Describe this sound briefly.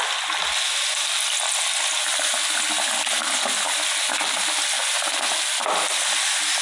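Potato and cornstarch pieces deep-frying in hot oil in a pan.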